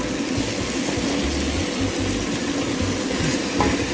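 Prawn shells and vegetable trimmings frying in oil in a stainless steel stockpot: a steady sizzle with crackling. A wooden spoon knocks once against the pot near the end as the vegetables are stirred.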